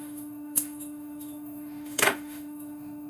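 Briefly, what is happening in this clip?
Metal airsoft gas magazine parts and a steel pick being handled on a workbench: about five short clicks and knocks in the later part.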